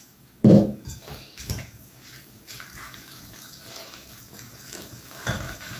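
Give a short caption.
Wire balloon whisk beating a thick pancake batter of flour, egg yolks, melted butter and milk in a glass bowl.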